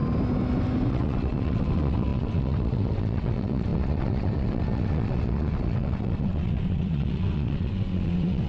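Yamaha R6's inline-four engine running steadily as the motorcycle rides along, with wind noise on the microphone. The engine note settles slightly lower near the end.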